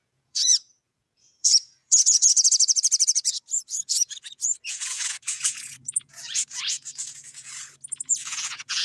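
Caged sunbird calling: two sharp chirps, then about a second and a half of rapid, dense trilling chatter, followed by a run of scratchy chirps and calls, the excited challenge calling used to draw out a rival. A faint low hum comes in about five seconds in.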